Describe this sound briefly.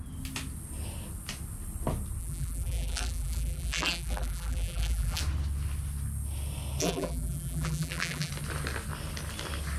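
Scattered sharp clicks and light knocks at irregular intervals over a steady low rumble.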